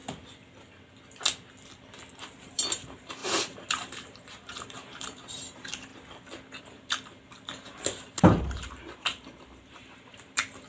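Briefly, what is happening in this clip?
Close-up eating sounds of two people chewing spicy pasta and paneer momos by hand: wet chewing and mouth smacks, with scattered light clicks and knocks against the bowls and table.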